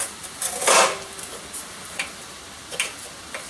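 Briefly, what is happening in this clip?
Screwdriver clicking and scraping on the screws and sheet-metal covers of a milling machine's electrical and control panels, with scattered light knocks as the panels are handled.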